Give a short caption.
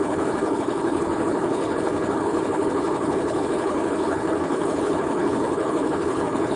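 Consul Cargo 8 kg top-loading washing machine in its spin cycle, the basket loaded with blankets spinning fast. It makes a loud, steady motor-and-drum hum.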